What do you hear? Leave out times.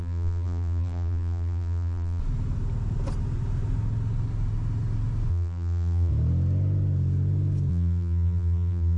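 Toyota Tacoma pickup engine revving up and down in repeated quick swells, as the throttle is worked to slide the truck on snow, over a steady hiss.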